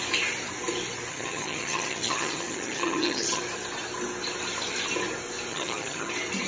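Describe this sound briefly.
Water running from a bathroom tap into a sink, with small irregular splashes as a face is rinsed by hand.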